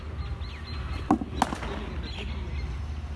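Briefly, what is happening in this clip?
Cricket bat hitting leather cricket balls during batting practice.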